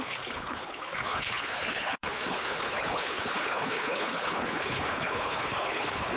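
River water splashing and churning as a person wades quickly through it, with ducks beating their wings against the water.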